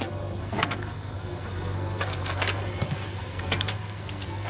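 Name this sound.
backhoe loader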